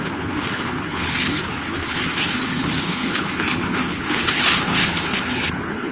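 Rustling and crinkling of the protective paper sheet being peeled off a new MacBook Pro's keyboard, with a few sharper crackles, stopping suddenly about five and a half seconds in.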